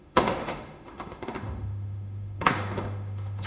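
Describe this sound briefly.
Cardboard and paper packaging handled by hand: rustling and scraping.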